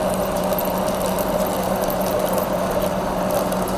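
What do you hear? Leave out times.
Monarch engine lathe rough-turning a cold-rolled steel bar dry with a carbide LNMX insert on a heavy cut. The lathe hums steadily under load, with a constant crackle and tinkle of breaking chips falling into the chip pan.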